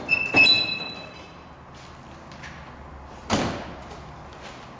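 The steel door of a 1950 Buick Super convertible shut with one thud about three and a half seconds in. Near the start come two sharp metallic clicks that ring briefly.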